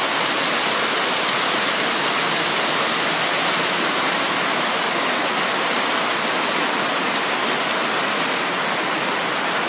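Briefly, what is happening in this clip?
Water from a large multi-jet fountain falling and splashing into its pool.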